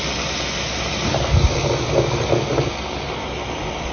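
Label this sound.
faucet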